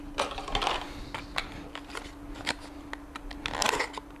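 Small plastic packaging of a 1:64 diecast model car being handled: light irregular clicks and short rustles as the car is worked out of its clear plastic case. A steady low hum runs underneath.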